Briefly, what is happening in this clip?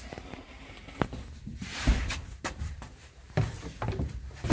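Footsteps going down basement stairs: a string of irregular thumps, with handling noise from a handheld camera.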